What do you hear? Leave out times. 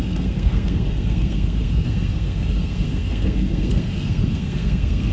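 Steady low rumble of a railway brake van running along the track.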